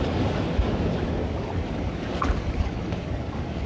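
Steady wash of sea surf against a rocky shore, with a low rumble, and one short sharp click about two and a half seconds in.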